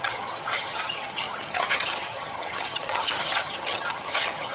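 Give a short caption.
Paper and card inserts from a phone box rustling and crackling as they are handled, in irregular small clicks.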